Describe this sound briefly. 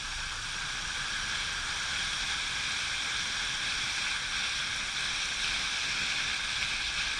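Motorcycle riding on a wet road: a steady rush of wind, engine and tyres on wet asphalt.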